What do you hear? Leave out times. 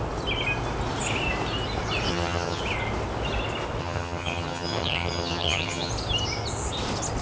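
Songbirds singing faintly, a steady stream of short high chirps and quick rising and falling notes.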